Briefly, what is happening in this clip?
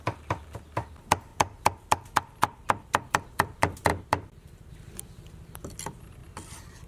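Cleaver chopping tomatoes on a wooden cutting board.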